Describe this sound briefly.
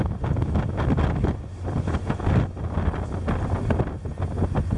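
Can-Am side-by-side UTV engine running as it drives down a rough dirt track, heard from inside the cab, with frequent knocks and rattles from the bumps.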